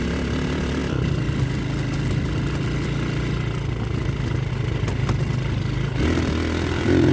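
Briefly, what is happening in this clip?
Dirt bike engine running while riding at low speed.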